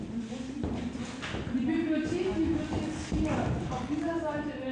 Infopoint, Tempelhofer Feld, Berlin - inside booth, talking
info stand, interesting mobile architecture made of wood and glass.
woman talks to a group of people about future and development of the Tempelhof area.